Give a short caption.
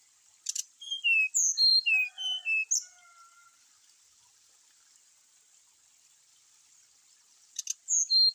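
Brown-chested jungle flycatcher singing: four short phrases of sharp, high notes and quick sliding whistles.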